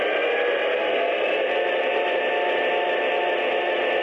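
Onboard sound system of an Atlas O 3-rail EMD F7 model locomotive playing a steady diesel engine running sound through its small speaker, thin in the bass and top.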